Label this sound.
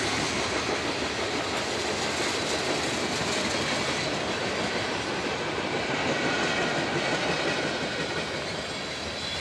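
freight train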